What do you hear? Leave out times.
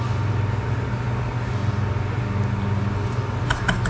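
Steady low room hum.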